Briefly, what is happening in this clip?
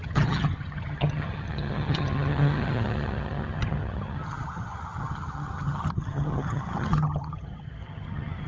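Seawater sloshing and splashing around a GoPro held at the surface by a swimmer, with swimming splashes; at times the sound turns muffled and gurgly as the camera dips under the water.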